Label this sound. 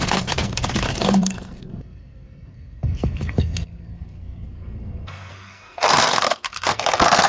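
plastic crushing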